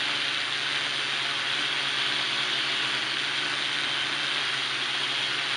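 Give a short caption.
Hexacopter's brushless motors and propellers whirring steadily in flight, heard up close from a camera on the frame: a steady hum of several motor tones under the propeller noise.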